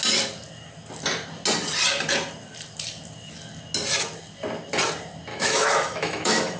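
A spatula stirring and scraping chopped vegetables and water around a kadai, in a string of separate, uneven strokes.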